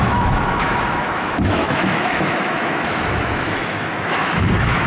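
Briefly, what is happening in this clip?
Ice hockey play: skates scraping over the ice, with sharp clacks of sticks and puck and a few heavier thuds.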